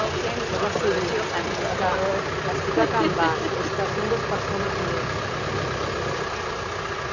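Open-top jeep's engine running steadily as it drives along a dirt track, a low rumble throughout. Voices are heard faintly over it in the first half.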